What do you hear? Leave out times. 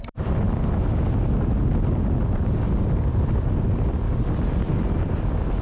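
Heavy wind buffeting the microphone over the rush of a fishing boat running across open water.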